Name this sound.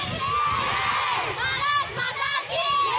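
children crowd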